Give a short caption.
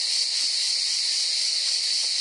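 A loud, steady chorus of cicadas, a high hissing buzz that never breaks.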